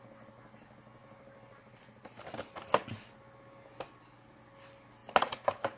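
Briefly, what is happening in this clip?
Cardboard Funko Pop box being handled, with short clusters of taps, clicks and knocks as it is turned over and set down. A faint steady hum runs underneath.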